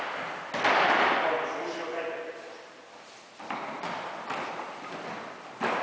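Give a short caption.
Repeated thuds of bodies landing on foam interlocking mats as aikido throws are received in breakfalls, about eight or nine at irregular intervals. Voices sound throughout in a large, echoing gym.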